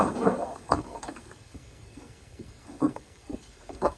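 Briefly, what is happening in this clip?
A field-dressed mule deer being hauled and loaded by hand.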